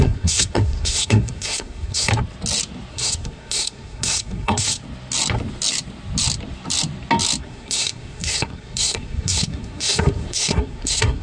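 Hand ratchet clicking in a steady run of about three clicks a second as a brake caliper bolt is wound out. The bolt turns freely because no thread locker was put on it.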